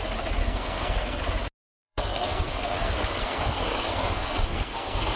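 Mahindra 265 DI tractor's diesel engine running with a low, even pulse as it wades through floodwater, water rushing and washing around it. The sound cuts out for a moment about one and a half seconds in; after that the rushing of water is the loudest thing and the engine is fainter.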